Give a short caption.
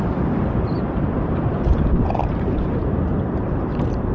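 Steady wind and water noise in a small open boat on the sea.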